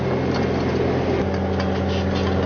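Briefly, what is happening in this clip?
Bobcat compact track loader's diesel engine running steadily as the machine drives, with light clicks and rattles over it.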